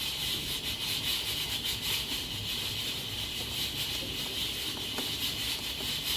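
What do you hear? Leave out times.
Nigro external-lid pressure cooker hissing steadily as steam escapes through its valve, a sign that it is at working pressure. A couple of faint clicks sound late on.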